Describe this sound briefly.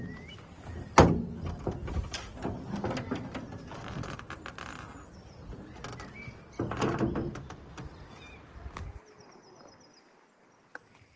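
The metal bonnet of a 1948 MG TC being unlatched and lifted open.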